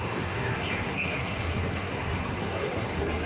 This is the sound of the wood pigeons and the blackbirds singing their hearts out in the rain. Not sure why, but Blackbirds in particular seem to really love the rain.